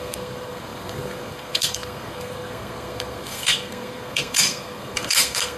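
Sharp clicks and clacks from the metal slide and polymer frame of a KSC Glock 19 airsoft pistol as the parts are fitted together during reassembly: one click about two seconds in, then a quicker run of about six from the middle on.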